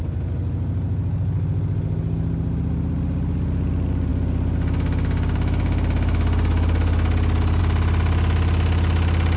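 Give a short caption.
LG front-loading washing machine in its spin cycle with an unbalanced load, the drum and motor giving a loud, steady low rumble and vibration.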